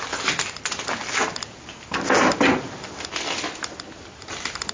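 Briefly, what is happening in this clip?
Crackling, crinkling debris.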